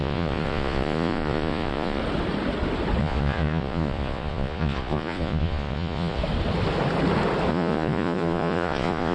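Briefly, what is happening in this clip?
Small sea waves washing and splashing among the large stones of a rock breakwater.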